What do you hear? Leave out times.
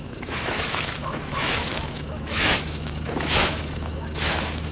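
Crickets chirping in a steady, pulsing trill.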